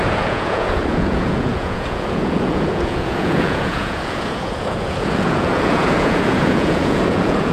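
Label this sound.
ocean waves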